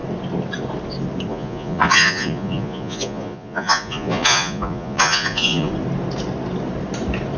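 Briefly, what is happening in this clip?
Cutlery and dishes clinking and tapping during a meal: scattered short clicks and knocks at irregular intervals, a few of them louder.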